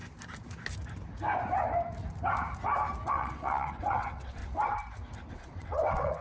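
A dog barking in a quick series of about seven barks, then one more after a short pause.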